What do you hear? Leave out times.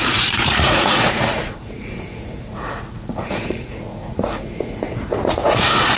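A paper plate rustles as it is handled and set down.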